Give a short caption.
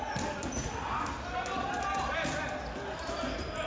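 Players and spectators talking and calling out, echoing in a gymnasium, with a few rubber dodgeballs bouncing on the hardwood floor.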